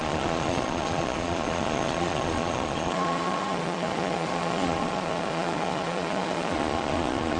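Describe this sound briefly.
Antraquip AQM175 roadheader cutting into rock: a loud, steady mechanical drone from the rotating cutter head and the machine's drive.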